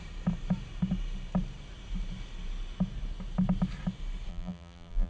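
Soft, irregular knocks and rustles, about two to three a second, from an inflatable costume and the hand-held camera pole as the wearer walks, over a steady low hum.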